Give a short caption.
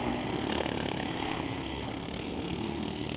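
Honda GX-series single-cylinder four-stroke kart engines running hard on a circuit.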